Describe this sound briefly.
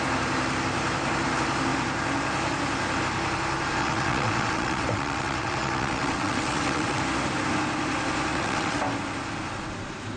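John Deere 8200 tractor's diesel engine running steadily as it packs chopped corn silage.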